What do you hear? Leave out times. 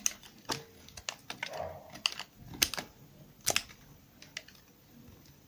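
The wrapper of a Palmolive olive bar soap crinkling and tearing open.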